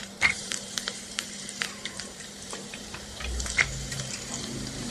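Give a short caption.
Wooden spoon stirring and scraping sliced onions in butter in a nonstick marble-coated pot, with many small clicks over a steady frying sizzle.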